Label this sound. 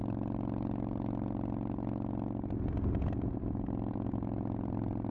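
motorcycle engine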